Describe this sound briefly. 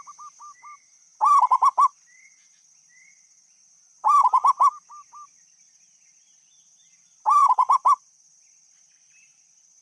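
Zebra dove (perkutut) cooing.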